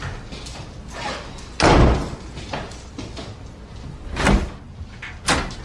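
An interior door shutting with a loud thud about two seconds in, followed by two quieter knocks.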